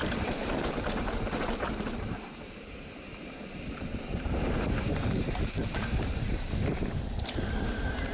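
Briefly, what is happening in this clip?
Specialized Turbo Levo e-mountain bike ridden over rough trail, with wind buffeting the microphone of a chest-mounted action camera and a steady run of irregular low thumps and rattles from the bike.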